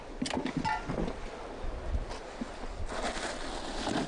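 Wind rushing over the microphone, with a few sharp knocks and clatters about half a second to one and a half seconds in as a caught Spanish mackerel is handled over a plastic cooler.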